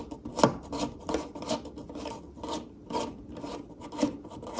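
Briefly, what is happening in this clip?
Precision screwdriver driving small Torx screws through micarta knife-handle scales into the tang. A few light clicks come first as the screws are set in place.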